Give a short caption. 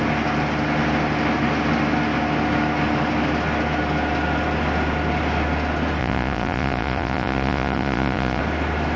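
Tire recycling line running: a JLRS1500 rubber rasper grinding shredded tires into rubber mulch, together with its vibrating screen, making a loud, steady mechanical drone with a low hum and several steady tones.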